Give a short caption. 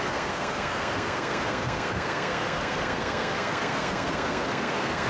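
Steady wash of surf from waves breaking along a shallow sandy beach, swelling and easing a little.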